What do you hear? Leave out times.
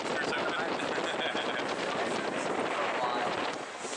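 Wind blowing across the camera's microphone: a steady, loud rush.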